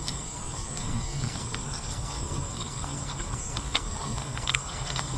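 People eating with their hands: chewing, with scattered small clicks and taps from fingers and metal bowls.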